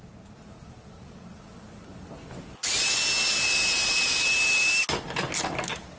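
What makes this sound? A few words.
power tool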